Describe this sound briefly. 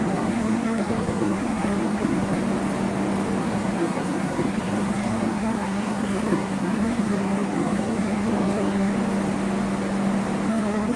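Walnut processing machinery running steadily: an electric motor hum with a strong low tone under an even rushing noise.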